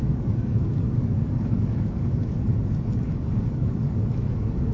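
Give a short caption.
Steady low roar inside the cabin of an Airbus A330-300 on approach: airflow and its Rolls-Royce Trent 772B engines.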